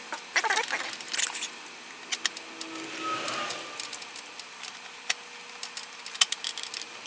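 Scattered light clicks and taps of hands handling parts and wiring on a 3D printer frame.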